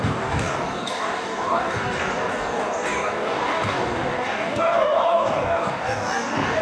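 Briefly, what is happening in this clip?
Basketballs bouncing on a hardwood gym floor, a run of short knocks, under indistinct shouting and chatter from many players. All of it echoes in a large gym.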